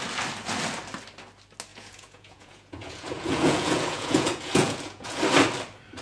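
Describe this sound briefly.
Kitchen handling sounds: repeated bursts of rustling, crinkling and clatter, as a plastic bag of frozen French fries is picked up and handled.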